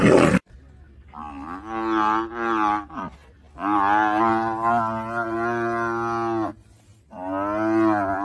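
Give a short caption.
Two male lions fighting, roaring and snarling loudly in repeated surges with short breaks.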